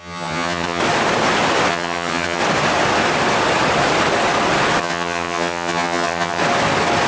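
Steady rush of water tumbling over rocks in a cascading stream, fading in from silence within the first second.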